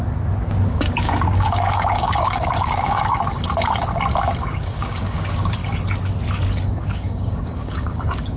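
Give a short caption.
Water poured from a plastic bottle into a stainless steel camp pot, splashing and filling.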